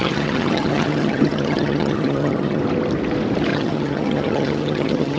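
Kayak under way on calm water: a steady rush of wind and water noise against the hull, with a single sharp knock about a second in.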